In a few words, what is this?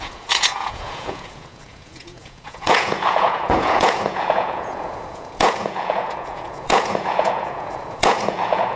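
pistol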